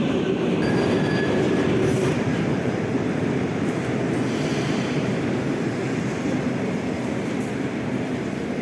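Moscow metro train running between stations, heard from inside the car: a dense, steady rumble of wheels and running gear. A low hum drops out about two seconds in, and the noise slowly eases off.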